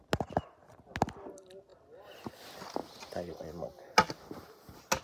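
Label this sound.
footsteps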